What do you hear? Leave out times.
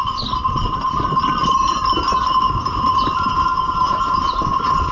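Bells on a penned flock of sheep ringing continuously, a steady jangling tone with many short clinks as the animals move.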